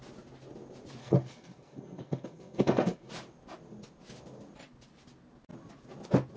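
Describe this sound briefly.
Knocks and clatter of particleboard cabinet panels being handled and set against a wooden tabletop.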